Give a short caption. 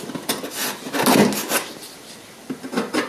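Cardboard parcel being opened by hand: a knife slitting the packing tape with scattered scrapes and taps.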